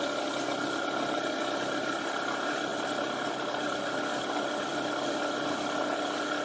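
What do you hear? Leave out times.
Honda FTR223's air-cooled single-cylinder four-stroke engine running steadily under way, with wind and road rush.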